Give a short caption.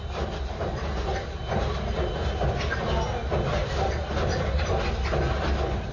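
Electric motor-driven foundry sand mixer running, its paddles churning a trough of black sand, with a steady low rumble and constant metallic scraping and clatter.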